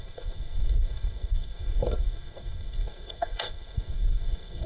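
Scattered clicks and light knocks of parts and tools being handled on a workbench, the loudest about three and a half seconds in, over a low rumble.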